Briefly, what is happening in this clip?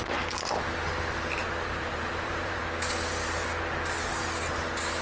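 SprayMax 2K aerosol can spraying base coat in a series of short hissing bursts, about seven of them, over the steady hum of a fan.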